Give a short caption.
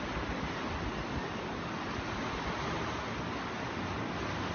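Steady wash of ocean surf breaking on a sandy beach, mixed with wind gusting across the microphone.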